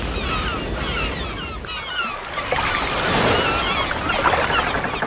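Sea surf washing, swelling louder around the middle, with many short high chirps over it throughout.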